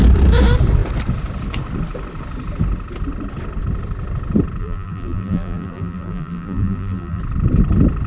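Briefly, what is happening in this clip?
Wind buffeting the microphone aboard a motorboat, a steady low rumble.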